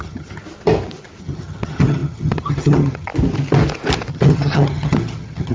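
Footsteps thumping down wooden stairs, about two a second, including a toddler's bare feet, with a few small sounds from the child's voice among them.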